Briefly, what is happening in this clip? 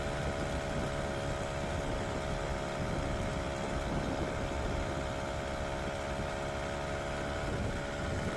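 80cc two-stroke motorized bicycle engine running steadily at riding speed, with wind rush.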